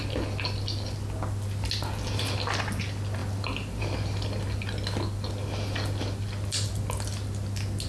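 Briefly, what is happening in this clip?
A person chewing food close to the microphone, with many short wet mouth clicks scattered throughout, over a steady low hum.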